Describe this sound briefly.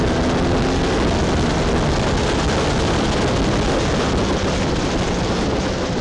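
BMW S1000RR inline-four sport bike engine running hard with heavy wind noise, its revs climbing and stepping through the gears.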